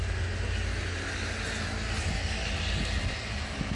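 Road traffic from motorbikes and cars on a highway: a steady rumble that swells in the middle, as a vehicle passes, over a heavy low rumble.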